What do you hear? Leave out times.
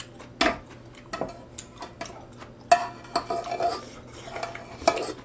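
Metal chopsticks and a spoon clinking and scraping against a stainless steel pot of ramen as the noodles are fished out of the broth, with short noisy slurps of noodles now and then.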